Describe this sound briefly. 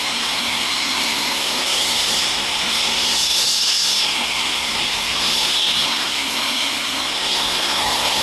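Belt grinder running steadily.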